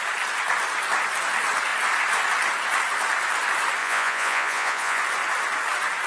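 A large seated audience applauding steadily, the clapping easing off near the end.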